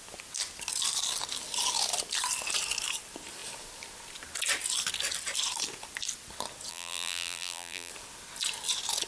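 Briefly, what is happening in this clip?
Close-up chewing of powdery real snow: soft crunches and crackles come in bouts, with a few sharp snaps.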